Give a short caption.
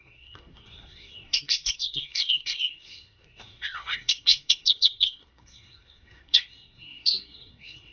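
Oriental magpie-robin singing in short bursts.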